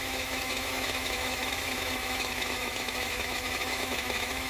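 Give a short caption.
Magic Bullet personal blender running steadily with its cup held pressed down on the motor base, blending fruit into a shake.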